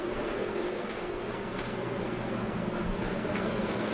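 Steady hiss and hum of scrambled eggs cooking in a non-stick frying pan on an electric hob. A few light clicks come from a chopstick knocking the pan as it stirs.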